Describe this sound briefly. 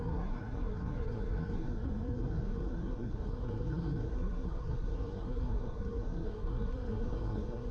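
A moped's small two-stroke engine running at speed under the rider.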